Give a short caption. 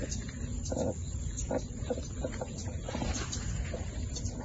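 Outdoor field ambience: a steady low rumble of wind or handling on the microphone under a faint, steady high-pitched insect drone.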